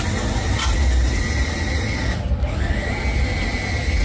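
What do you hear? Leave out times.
Busy street-food stall clatter: metal spoons and ladles clinking and scraping in stainless steel mixing bowls over a steady background din.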